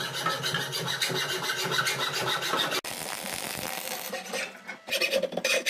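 Hacksaw cutting through a steel exhaust pipe by hand, the blade rasping in back-and-forth strokes. About four seconds in it eases off briefly, then the strokes pick up again.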